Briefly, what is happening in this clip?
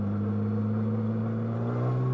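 Yamaha R6 (RJ11) 600 cc inline-four engine running through an SC-Project aftermarket exhaust while being ridden at moderate revs. Its note rises and falls gently with the throttle.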